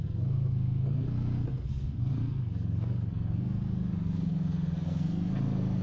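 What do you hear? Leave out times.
Kawasaki Teryx KRX 1000's parallel-twin engine running at low revs, its pitch rising and falling again and again with the throttle as it crawls over rock, with a few brief knocks along the way.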